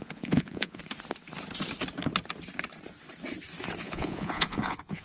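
Rustling and handling noise of thick winter gloves and jacket fabric, with irregular soft crunches and clicks. Two sharper knocks come about half a second in and near the end.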